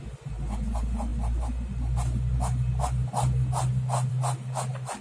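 A pen scratching across paper in short repeated strokes, about four a second, as lines are sketched, over a low steady hum.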